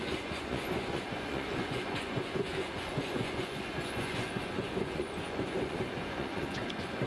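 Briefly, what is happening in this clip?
Passenger coaches of a train rolling past close by at speed, their wheels clattering over the rail joints in a fast, steady clickety-clack.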